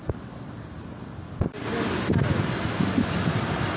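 Three sharp, short clicks in the first second and a half, then a steady outdoor background hiss with faint low sounds.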